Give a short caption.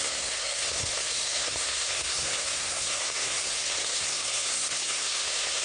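Raw chicken pieces searing in hot oil in an enamelled cast-iron pot: a steady sizzle that starts as the first piece goes in and holds while more pieces are added and turned.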